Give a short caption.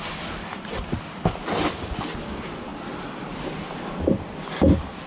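Scattered knocks and scuffs of someone clambering between rock boulders, hands and feet against the stone and the handheld camera being jostled.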